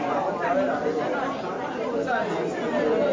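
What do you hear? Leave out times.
Many people talking at once in a large room: a steady hubbub of overlapping conversation, with no single voice standing out.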